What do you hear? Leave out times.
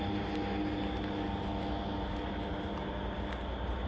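A vehicle's engine running steadily with road noise, heard from the moving vehicle.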